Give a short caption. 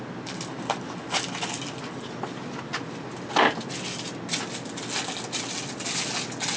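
Knife packaging being handled: a small box opened and a clear plastic sleeve crinkling, with scattered small clicks.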